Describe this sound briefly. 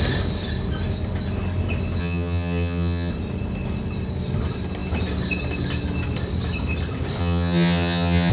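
Inside a moving Scania K310UD double-decker bus: the steady drone of its five-cylinder diesel engine and drivetrain, with faint high-pitched rattles from the bodywork.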